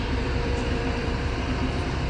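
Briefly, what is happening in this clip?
Steady low drone of a car ferry's engines and onboard machinery, heard inside the passenger cabin, with several constant low hum tones.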